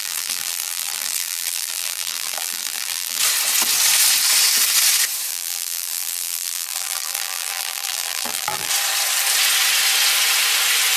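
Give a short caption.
Cubed potatoes sizzling in oil in a non-stick frying pan and being stirred with a spatula.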